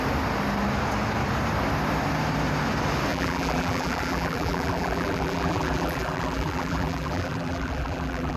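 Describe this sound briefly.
Road traffic noise from a police car and a police van driving past: a steady mix of engine and tyre noise with no sirens.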